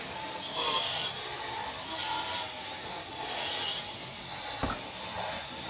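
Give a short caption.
Pry bar scraping and prying under asphalt ridge-cap shingles to peel them loose, in a few scraping strokes.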